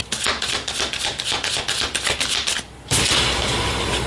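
Tarot deck shuffled by hand: a quick run of sharp card flicks, about ten a second, that stops about three seconds in, followed by a faint rustle of cards.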